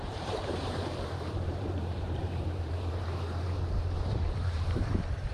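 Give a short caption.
Wind buffeting the microphone with a steady low rumble, over waves washing against the jetty's rocks.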